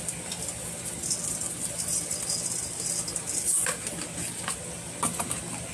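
Seasoning shaken from a shaker onto raw oxtails in a stainless steel bowl: a faint, fine pattering of granules, with two sharper clicks about three and a half and five seconds in.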